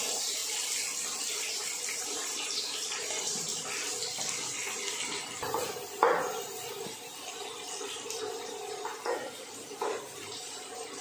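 Sliced onions sizzling in hot oil in a non-stick frying pan, the sizzle slowly dying down, with a few knocks of a wooden spatula against the pan as they are stirred, the loudest about halfway through.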